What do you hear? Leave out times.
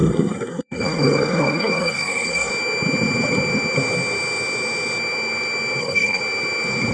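Underwater sound picked up by a camera in its housing: choppy rushing, bubbling water noise.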